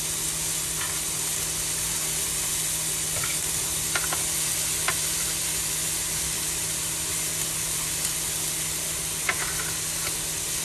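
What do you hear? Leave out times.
Chopped smoky bacon, onion and red and green peppers sizzling steadily in an open Ridge Monkey pan over a gas flame.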